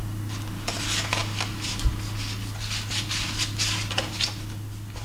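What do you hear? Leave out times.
Instant-film photo prints sliding and rubbing against each other as fingers fan and shuffle through them.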